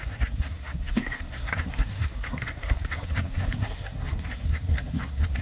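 Rabbit manure and papery rabbit litter pouring from a bucket onto a garden bed, many small pieces pattering and clicking as they land, over an uneven low rumble.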